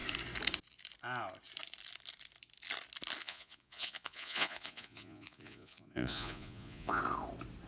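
Foil wrapper of a Topps baseball card pack being torn open and crinkled by hand. The rip was really loud and has been turned down, so after a loud first second of crackling it goes on faintly before rising again near the end.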